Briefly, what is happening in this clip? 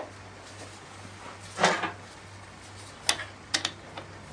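A few separate metallic clicks and knocks.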